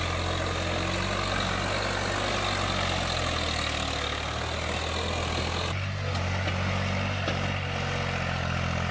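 Tractor diesel engines working hard while pulling a fully loaded trolley. The engine sound changes abruptly about five and a half seconds in, as one engine gives way to another.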